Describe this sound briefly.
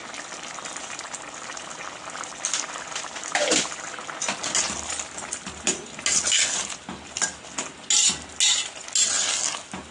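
Metal ladle stirring a thick simmering lentil curry in a steel pot.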